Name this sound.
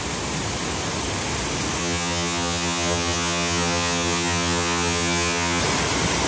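stream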